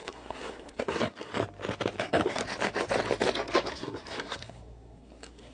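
Knife cutting through foil-faced fiberglass duct insulation, with the foil crinkling and tearing as the insulation over a tap hole is cut out: a rapid run of scratchy cuts and rips that stops about four seconds in.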